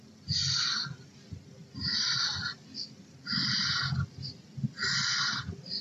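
Felt-tip permanent marker drawn across paper in four short strokes, each about half a second long and about a second and a half apart, as straight lines are traced over.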